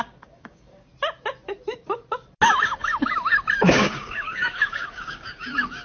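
A person laughing in a quick run of short bursts. After a cut, a high wavering sound with a loud, rough burst about three and a half seconds in.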